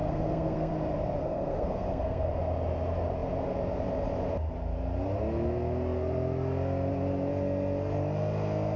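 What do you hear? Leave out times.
Can-Am Maverick X3 XRC Turbo RR's turbocharged three-cylinder Rotax engine running at road speed, heard from inside the enclosed cab, with road noise underneath.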